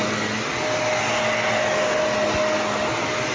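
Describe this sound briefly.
Upright vacuum cleaner running steadily on carpet.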